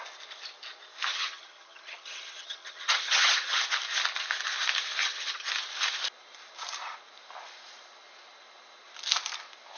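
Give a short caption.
A kitchen knife cutting fresh greens (daikon sprouts and green onions) on a cutting board, with crisp slicing and rustling as the greens are handled and scraped along, coming in clusters with short pauses between.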